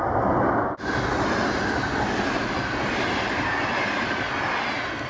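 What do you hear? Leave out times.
ChS4 electric locomotive and its passenger coaches running past at speed.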